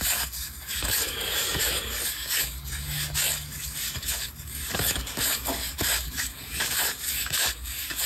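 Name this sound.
trading cards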